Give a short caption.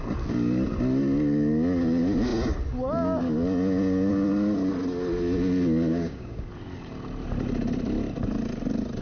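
Yamaha YZ250X two-stroke dirt bike engine being ridden hard.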